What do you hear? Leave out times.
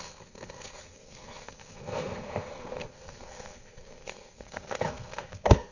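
Reformed gym chalk bars crushed and crumbled by hand: dry, crunchy cracking of the blocks and crumbling chunks with powdery rustling, coming in uneven spells.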